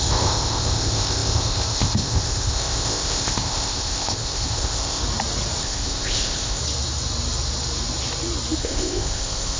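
Steady high-pitched drone of forest insects, with two short sharp clicks about two and four seconds in.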